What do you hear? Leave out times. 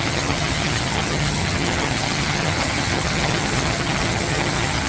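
Artificial waterfall, water pouring steadily over a rock ledge into a pool below.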